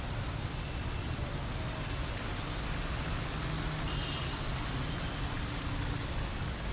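Steady rushing hiss of a fountain's water spray, with the low rumble of street traffic around the lake beneath it.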